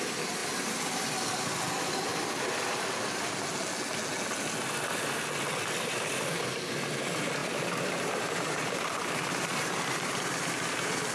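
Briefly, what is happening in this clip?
Model railway train running on the track.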